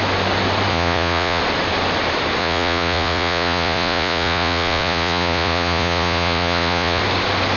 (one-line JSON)
{"title": "福南橋, Nanzhuang Township - stream sound", "date": "2017-09-15 09:17:00", "description": "stream, On the bridge, Lawn mower, Binaural recordings, Sony PCM D100+ Soundman OKM II", "latitude": "24.58", "longitude": "120.99", "altitude": "255", "timezone": "Asia/Taipei"}